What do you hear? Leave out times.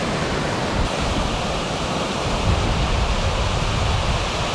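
Waterfall pouring close by, with the creek below rushing over rocks: a loud, steady rushing of water.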